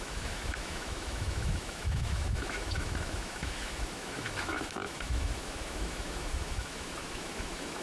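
Low, irregular rumbling of wind on the microphone over faint outdoor background, with a few faint clicks about half a second in and around four and a half seconds in.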